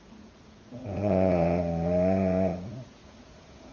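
A sleeping pug giving one long, low-pitched snore of about two seconds, starting about a second in.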